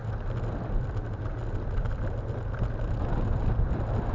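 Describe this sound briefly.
Steady rumble and wind noise of a bicycle ride picked up by a camera mounted on the bike, with a few brief knocks from bumps in the road.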